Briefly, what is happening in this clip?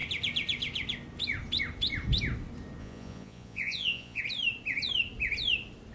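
Northern mockingbird singing a long, continuous run of varied phrases. Each phrase is repeated several times in quick succession before it switches to the next: sharp down-slurred notes, buzzy trills and rapid chattering runs.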